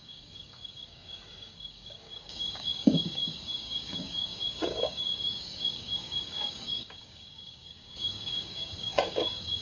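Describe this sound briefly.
Crickets chirring steadily in a fast-pulsing high trill. Now and then come short knocks and clinks of a metal ladle against clay pots.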